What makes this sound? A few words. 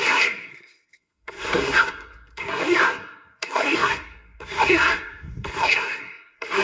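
file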